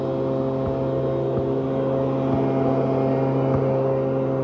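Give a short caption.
A steady engine drone at an even pitch, with a basketball bouncing on the asphalt court now and then as it is dribbled and shot.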